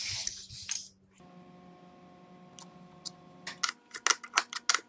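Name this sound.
router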